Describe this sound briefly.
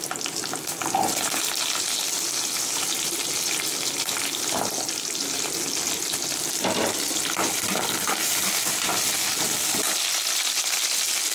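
Shallots sizzling steadily in hot oil in a metal kadai, stirred with a perforated steel ladle that scrapes and taps against the pan.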